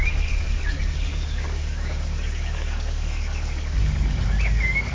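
Layered ambient soundscape: a low hum pulsing about five times a second, with thin chirping calls gliding up and down above it. The low hum thickens and grows louder about four seconds in.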